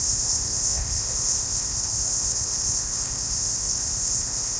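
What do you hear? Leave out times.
Steady, unbroken high-pitched chorus of insects.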